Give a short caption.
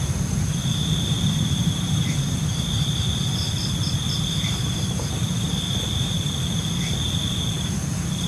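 Crickets and other insects calling.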